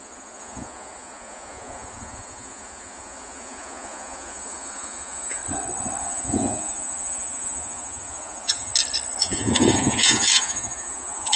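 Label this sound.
insects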